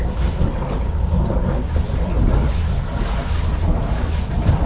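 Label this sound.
boat engine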